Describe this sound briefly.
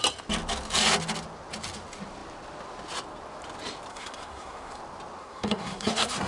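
Firewood being loaded into a small box wood stove.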